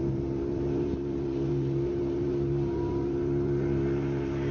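Speedboat's outboard motor running steadily at speed, an even drone over the rushing hiss of water and wind.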